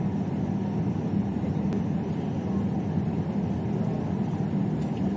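Jet airliner cabin noise in flight: a steady low rumble of the engines and the airflow, with a constant hum.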